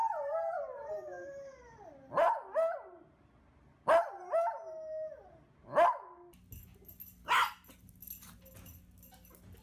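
Dog howling: one long howl that slides down in pitch, followed by several shorter howls. Near the end of the howling the sound changes to a low steady hum with faint clicks and one short sharp sound.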